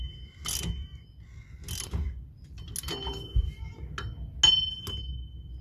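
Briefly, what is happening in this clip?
Torque wrench tightening the 14 mm hub-to-backing-plate bolts: a series of sharp metal clicks, several with a short ringing ping, as the bolts are brought to 59 ft-lbs.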